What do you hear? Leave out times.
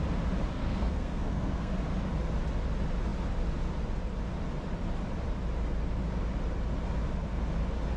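Scania S500 truck's 13-litre six-cylinder diesel engine running under way, with tyre and road noise: a steady low rumble.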